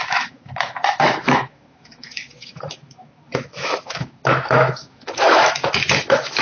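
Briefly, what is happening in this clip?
Cardboard hockey-card blaster box being handled and torn open by hand: irregular short tearing, crinkling and knocking sounds.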